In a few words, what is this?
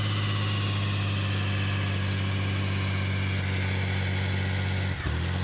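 truck burnout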